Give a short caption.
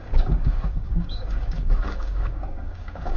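Knife blade slitting and scraping along a cardboard mailer box, with the cardboard flaps rustling and creasing as they are pulled open.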